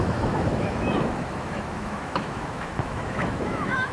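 Wind buffeting the microphone, a steady rushing noise, with a short sharp knock about three seconds in.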